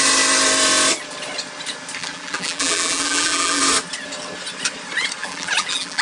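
A small power tool running with a steady whine in two runs: the first stops about a second in, and the second lasts about a second from around the three-second mark. Between and after the runs there are light clicks and rattles of parts being handled.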